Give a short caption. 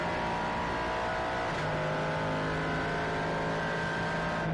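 Nissan GT-R GT1 race car's engine at full race pace, heard from inside the cockpit. The note climbs and steps down through repeated gear changes.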